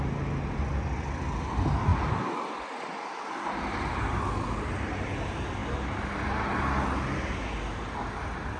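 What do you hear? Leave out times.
Busy city street with passers-by talking and road traffic.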